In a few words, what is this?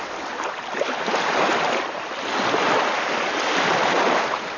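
waves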